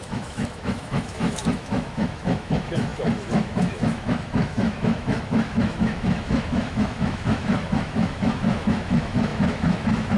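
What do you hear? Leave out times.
Steam tank locomotive working a train towards the listener.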